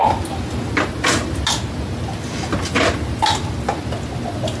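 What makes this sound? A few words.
kitchen utensils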